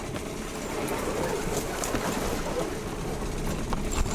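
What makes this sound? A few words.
outboard motor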